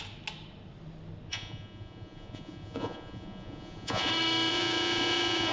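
A few light clicks and knocks as a hose assembly is handled into the crimper. About three and a half seconds in, the Gates MobileCrimp 4-20 crimper's powered hydraulic pump starts and runs with a loud, steady hum as the dies close on the fitting, changing slightly just before the end.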